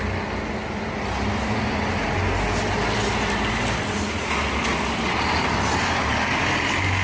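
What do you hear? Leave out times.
Diesel coach bus engines running as the coaches manoeuvre, with hisses of air being let out of the air brakes.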